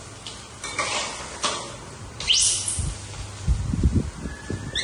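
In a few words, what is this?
macaque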